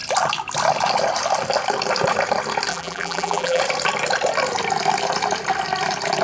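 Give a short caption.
Water poured in a thin stream into a stemmed glass, splashing steadily as the glass fills.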